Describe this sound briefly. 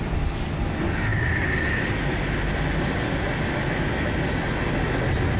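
A BT electric reach truck's mast lowering its forks, with a steady low mechanical noise.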